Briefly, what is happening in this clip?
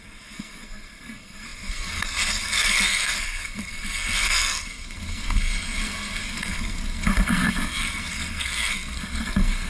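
Skis sliding and scraping over packed snow on a downhill run, with wind rushing over the microphone.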